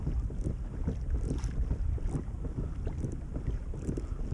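Wind on the microphone over water slapping against the hull of a moving kayak, with small irregular splashes.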